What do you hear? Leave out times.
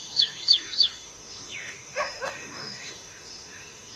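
Birds calling in rapid series of short, high chirps, repeated in bursts.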